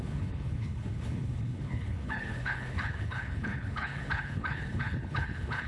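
Wild turkey calling in a run of short yelping notes, about three a second, starting about two seconds in, over a steady low rumble.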